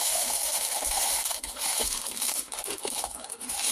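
Plastic flag packaging crinkling and rustling as it is handled and opened.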